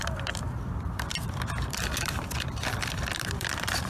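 Clear plastic bag crinkling and rustling in the hands, with small irregular clicks, as drone propellers are handled inside it.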